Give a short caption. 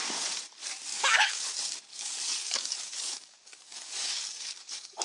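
Dry fallen leaves rustling and crunching steadily as a small child moves about in a leaf pile, with a few short high child's squeals and vocal sounds.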